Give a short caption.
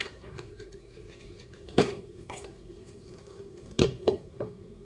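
Spark plug wire boots being pulled off the plugs of a 1997 Honda Civic engine and the wires handled: faint scattered clicks and rustles.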